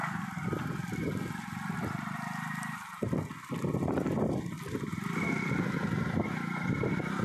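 Engine of a slowly moving vehicle running steadily, with wind rumbling on the microphone.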